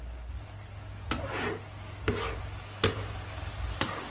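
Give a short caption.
Spinach and garlic sizzling gently in a nonstick frying pan as their water cooks off, while a metal spoon stirs them, scraping and knocking against the pan.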